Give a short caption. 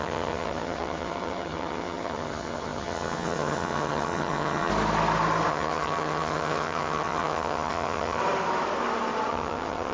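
Diesel engines of vintage double-decker buses. First a bus engine runs and pulls away with its note stepping up and down.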